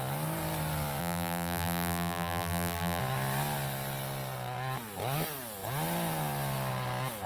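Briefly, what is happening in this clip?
Small 25cc two-stroke Chinese Stihl-clone chainsaw running at high revs while cutting through brush and branches. It drops back several times and revs up again between cuts. The saw is being broken in.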